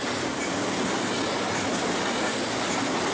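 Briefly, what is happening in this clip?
Double-stack intermodal freight cars of a BNSF train passing close by, with the steady, loud noise of steel wheels running on the rails.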